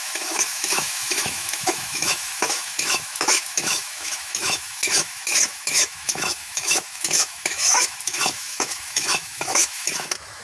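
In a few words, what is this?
stirring pan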